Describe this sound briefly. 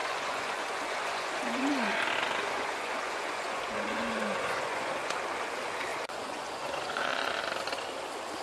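Steady rush of flowing river water, with a few short, low calls that rise and fall in pitch, spread through the stretch.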